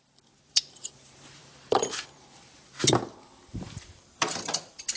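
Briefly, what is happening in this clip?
Hammer tapping a steel punch on the engine-sprocket nut of a Suzuki TS250 two-stroke engine.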